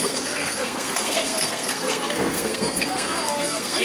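Low murmur of an audience chatting in a large hall, with scattered sharp clicks and knocks through it.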